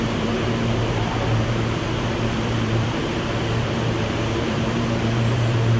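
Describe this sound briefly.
New York City subway train at an underground station: a steady electrical hum from a train standing at the platform.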